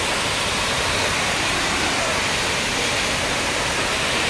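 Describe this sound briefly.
Steady, even rushing of the Darbat waterfall's falling water.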